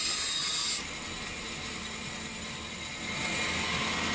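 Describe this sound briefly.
Oliver 117-A bandsaw running on a variable frequency drive, a steady hum with a thin high whine.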